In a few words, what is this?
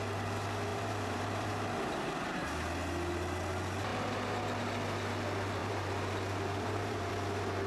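diesel engine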